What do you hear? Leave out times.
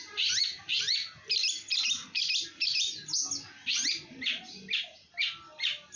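Long-tailed shrike (cendet) singing.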